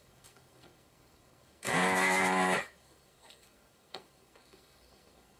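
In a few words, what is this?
desoldering gun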